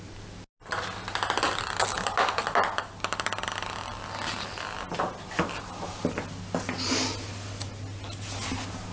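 A ping pong ball bouncing on a ceramic tile floor, in quick runs of sharp clicks that speed up as each bounce dies away. The clicks are loudest in the first few seconds, then thin out to scattered single taps.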